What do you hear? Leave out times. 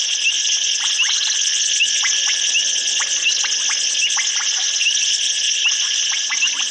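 Night chorus of insects, a steady high shrill in several bands.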